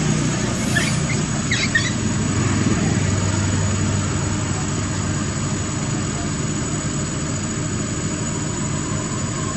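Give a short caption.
Steady outdoor background noise: a low rumble like a motor running off-screen under a thin, steady high whine.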